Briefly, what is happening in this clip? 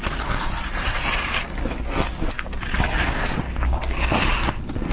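Loud, crisp crunching as a ring of packed white shaved ice is bitten and chewed, one crackling bite after another with no pauses.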